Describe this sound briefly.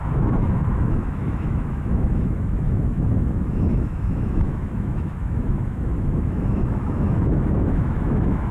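Outdoor street ambience: a continuous low rumble that rises and falls in level, with no single clear source standing out.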